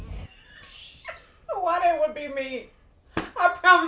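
A person whimpering in fright: a drawn-out voiced moan sliding down in pitch, then a sharp click and another held, whining vocal sound near the end.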